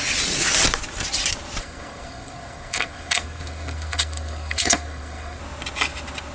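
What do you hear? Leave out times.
Plastic snap clips of a Dell 1704FPVt LCD monitor's bezel clicking and cracking loose as a flat screwdriver pries along the case seam: irregular sharp clicks, with a few short scrapes of the blade sliding along the plastic.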